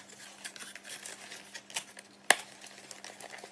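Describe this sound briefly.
Cardboard cereal boxes being handled and their top flaps folded and tucked shut: irregular rustling, scraping and sharp taps of cardboard, over a faint steady hum.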